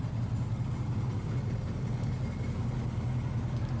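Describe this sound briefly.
1985 GMC 3/4-ton High Sierra pickup's V8 engine idling steadily on its monthly start-up run.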